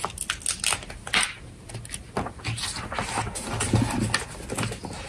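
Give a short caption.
A paper sticker tab peeled off its backing sheet with small crackles and clicks.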